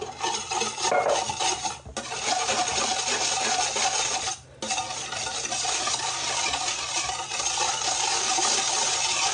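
Wire whisk stirring a thin liquid mixture of coconut milk, melted butter and sugar in a shallow metal pan, a steady scraping swish that breaks off briefly twice. A single sharp sound comes about half a second in.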